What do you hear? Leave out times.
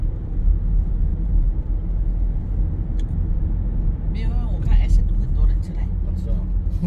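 Steady low rumble of a car driving along at road speed, heard from inside the cabin: engine and tyre noise.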